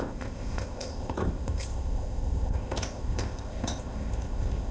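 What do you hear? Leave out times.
Light, irregular clicks and taps of a precision screwdriver and tiny screws as the screws are fitted back into a laptop battery.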